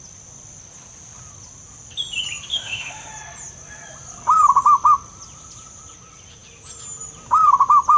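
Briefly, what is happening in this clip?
Zebra dove cooing.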